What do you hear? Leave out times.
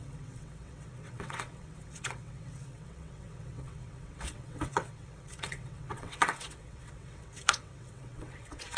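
Homemade borax slime being stretched, folded and pressed by hand, giving irregular sticky squelches with sharp clicks and pops. The pops come thickest in clusters.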